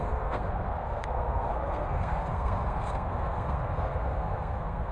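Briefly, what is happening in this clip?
Cocker spaniel panting and whimpering.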